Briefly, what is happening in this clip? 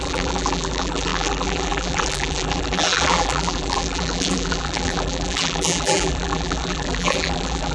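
A spoon stirring and mixing mashed tapioca and chicken masala in a cooking pot.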